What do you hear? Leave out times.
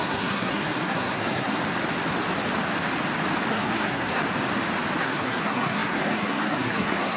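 Snowmelt creek rushing and splashing over rocks and small cascades, a steady, even rush of water.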